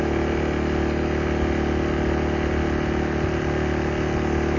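Sportsman 1000-watt inverter generator running steadily at an even pitch, warmed up, at full speed with economy mode off and no load yet drawn.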